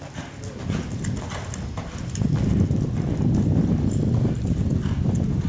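A ridden horse loping on soft arena dirt, its hoofbeats coming in a steady rhythm. A low rumble swells about two and a half seconds in and becomes the loudest sound.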